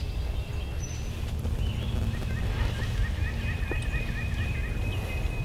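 Wild turkey calling: a run of about a dozen short, evenly spaced notes starting about two seconds in, over a steady low rumble.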